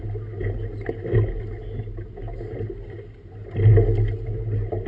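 Race committee motorboat's engine running steadily under the noise of choppy water, with a louder knock about four seconds in.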